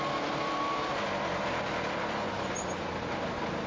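Rally car's engine running at speed, with road and tyre noise, heard from inside the stripped cockpit. The level stays even throughout.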